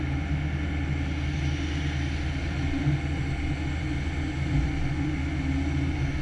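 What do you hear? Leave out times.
Takeuchi TB175 compact excavator's diesel engine and hydraulics running steadily under load, heard from inside the cab, while the machine strips topsoil.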